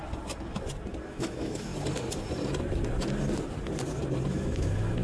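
Car driving slowly, a low rumble of engine and tyres with scattered sharp clicks and crackles, growing gradually louder.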